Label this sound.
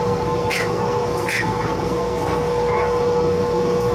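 lathe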